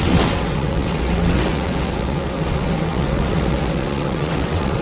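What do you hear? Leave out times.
City bus interior noise heard from inside the cabin: the bus's engine and ventilation running steadily, a constant low hum over an even rushing noise.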